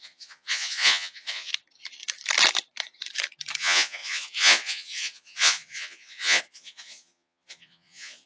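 Foil wrapper of a Panini Mosaic basketball card pack being torn open and crinkled by hand: a run of irregular crackling rips and crumples that thins out about seven and a half seconds in, with a last short rustle near the end.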